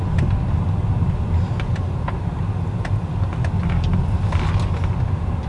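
Steady low rumble of a car heard from inside its cabin, with a few faint clicks.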